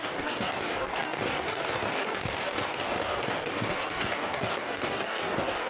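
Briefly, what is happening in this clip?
Sustained, rapid gunfire from several guns.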